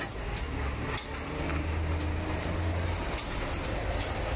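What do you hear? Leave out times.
A loud low rumble, with a few sharp clicks and knocks as the folding wire basket on an electric tricycle is folded back down.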